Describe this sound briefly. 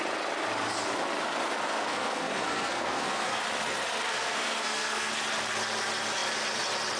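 Medical helicopter's turbine engines and rotor running at high power as it lifts off: a steady heavy drone with a low throb.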